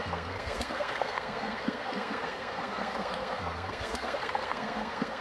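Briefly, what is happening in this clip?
Steady rushing of flowing water.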